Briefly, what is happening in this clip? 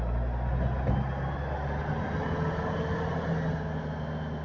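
Everun ER1500F compact wheel loader's engine running under load while it pushes heavy wet snow.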